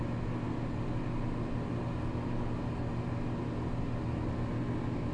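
Steady low motor hum with a faint hiss above it.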